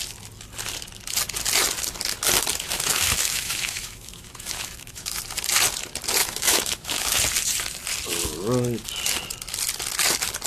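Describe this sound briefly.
Foil wrappers of 2017-18 Donruss basketball card packs crinkling and rustling in quick, irregular bursts as the packs are handled and torn open.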